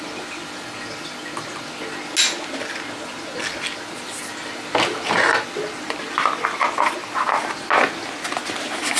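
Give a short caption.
A small plastic spoon scraping and tapping in a plastic tub of powdered shrimp food, with plastic containers and lids being handled. There is one sharp click early.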